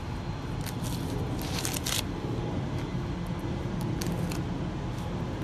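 Husk leaves being torn and peeled off an ear of giant Peruvian choclo corn by hand: scattered crackles and rustling, with a louder rip about one and a half seconds in.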